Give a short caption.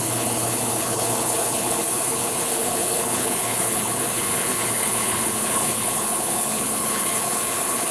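Logosol B751 Pro portable band sawmill cutting along a log: the motor and band blade run steadily, with the hiss of the blade ripping through the wood.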